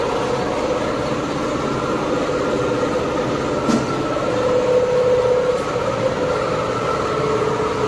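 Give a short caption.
A Richpeace CNC pattern sewing machine running steadily as it stitches a quilted pattern into a leather seat-cover panel held in a template frame. It is a continuous mechanical hum with a few faint clicks scattered through it.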